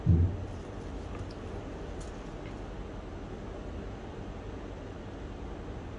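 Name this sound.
cup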